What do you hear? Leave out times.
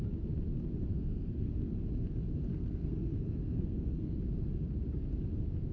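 Steady low rumble inside the cabin of a Boeing 777-300ER taxiing, from its GE90 engines and its wheels rolling on the taxiway.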